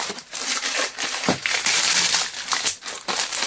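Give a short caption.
A roll of chicken wire being opened and unrolled by hand: the wire mesh crinkles and rattles in irregular spells, full of small clicks.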